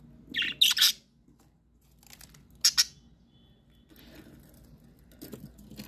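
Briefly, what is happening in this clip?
Budgerigars giving harsh squawks.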